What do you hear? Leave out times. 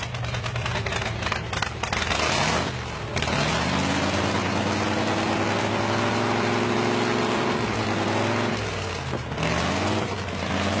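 V8 engine of a custom hot-rod tractor with open individual header pipes, idling with a choppy beat.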